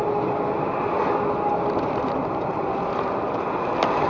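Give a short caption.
Steady road and engine noise of a truck driving at highway speed, heard from inside the cab.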